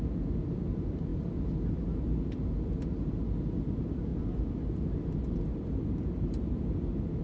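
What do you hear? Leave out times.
Steady low roar of an Airbus A321 cabin in flight, engine and airflow noise heard from a window seat, with a faint steady whine above it.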